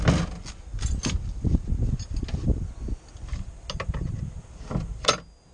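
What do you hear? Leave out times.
Irregular knocks, clicks and clatter of a chainsaw and tools being handled on a car's metal tailgate, over a low rumble of wind buffeting the microphone.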